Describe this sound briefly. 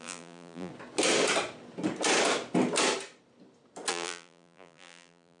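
Hand staple gun firing staples through screen netting into the redwood bottom of a planter box.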